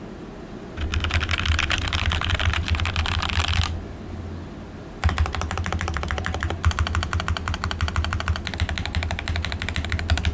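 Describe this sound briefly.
Steady typing on a plateless BM60 60% mechanical keyboard fitted with JWK Lavender linear switches (full nylon housing, POM stem, 65 g springs) and clear keycaps.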